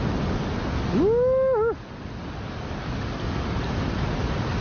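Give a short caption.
Sea surf surging and washing over a rock shelf, a continuous rushing of breaking waves and foam.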